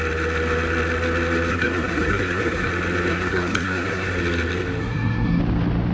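Motorcycle engine running steadily at an even speed. About four and a half seconds in it gives way abruptly to another motorcycle engine heard from on board while riding, duller and without the hiss.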